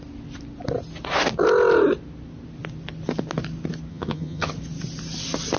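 Domestic cat giving one short meow about one and a half seconds in, its pitch rising and falling. Light clicks follow, then a louder rustle near the end.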